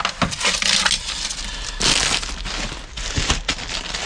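Loose plastic trim pieces and small hardware clattering as a hand rummages through a plastic bucket, in irregular knocks and clicks with a louder rustling shuffle about two seconds in.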